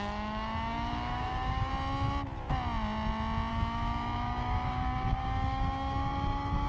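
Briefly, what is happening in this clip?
Honda S2000's four-cylinder engine, breathing through a Mugen intake and an Invidia Q300 exhaust, heard from inside the cabin under hard acceleration.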